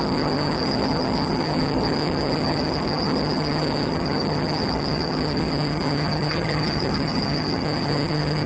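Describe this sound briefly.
Insects trilling steadily on one high note over a low background rumble.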